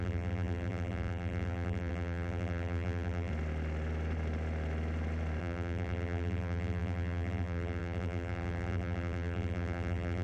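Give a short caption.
HPI Baja 5B SS's two-stroke petrol engine, heard close from on board, idling steadily.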